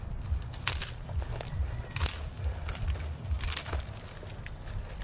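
Dry sticks and leaf stalks crackling and snapping as they are broken and bunched by hand, in about five sharp bursts roughly a second apart.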